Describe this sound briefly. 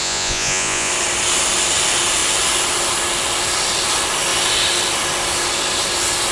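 Hot-air rework gun blowing a faint, steady hiss of air as it heats an iPhone logic board to lift off the CPU shield.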